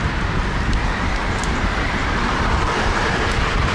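Road traffic: cars passing close by on the road, a steady dense noise with a heavy low rumble, one swelling past about two and a half seconds in.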